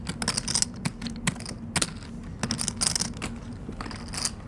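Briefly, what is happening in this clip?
Poker chips clicking and clacking as a player fidgets with a stack of chips at the table: irregular sharp clicks, with a few louder clacks.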